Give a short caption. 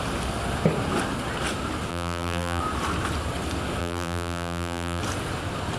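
Vaporetto water-bus engines running, with water churning on the canal.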